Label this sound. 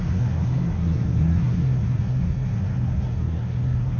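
vehicle engine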